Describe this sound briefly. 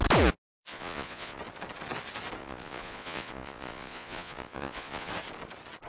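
Digitally distorted audio from a video-effects edit.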